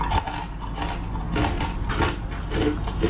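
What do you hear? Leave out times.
Fingers digging through a tub of frosty crushed ice, the hard chunks clinking and crackling against each other in many quick, sharp clicks.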